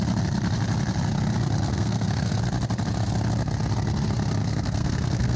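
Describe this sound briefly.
Top Fuel dragster's supercharged nitromethane V8 running steadily and very loud at the starting line.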